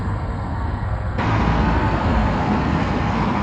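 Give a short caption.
City street traffic: road and engine noise.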